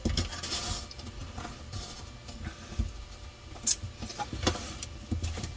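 A few faint clicks and scrapes of a plastic mounting nut being turned by hand onto a kitchen faucet's threaded shank.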